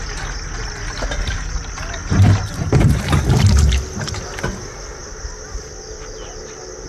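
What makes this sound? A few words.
knocks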